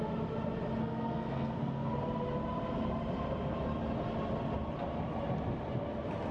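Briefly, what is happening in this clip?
C151 train's traction motors whining strongly under power, their pitch rising steadily as the train gathers speed out of the station, over running-gear rumble.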